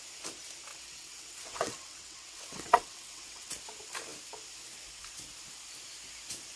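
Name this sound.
footsteps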